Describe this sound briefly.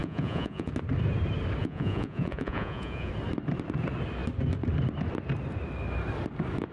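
A Japanese star mine fireworks barrage.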